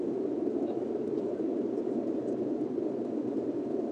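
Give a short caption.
Steady cabin noise of a jet airliner in flight, heard from inside the passenger cabin: an even, low rushing hum that does not change.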